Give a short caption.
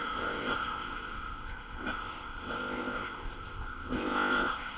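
Dirt bike engine revving up and down again and again as the bike is ridden over a rough dirt trail, heard from on board, with scattered knocks and rattles from the bumps.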